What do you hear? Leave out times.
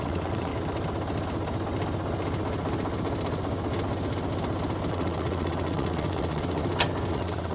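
International Harvester tractor's diesel engine running steadily at low speed with a rattling clatter.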